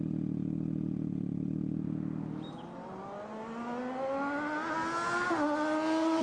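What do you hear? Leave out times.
Triumph Daytona 675R's 675cc three-cylinder engine through an unbaffled Competition Werkes full exhaust, idling in neutral and blipped sharply several times, with one longer held rev.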